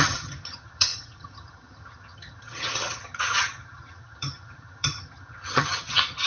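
Eating sounds at a table: a fork clicking against a plate several times, the loudest click just after the start, with soft chewing noises between.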